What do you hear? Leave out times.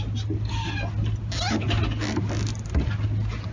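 A plastic cable tie being threaded and pulled tight around a plastic pipe: sharp clicks of handling.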